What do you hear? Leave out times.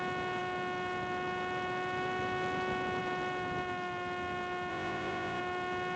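A steady motor-like whine with many overtones over rushing wind noise.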